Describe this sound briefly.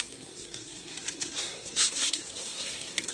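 Domestic pigeons cooing softly and continuously in a cage, with scattered light clicks and taps.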